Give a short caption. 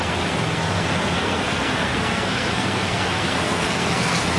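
Traffic on a rain-wet city street.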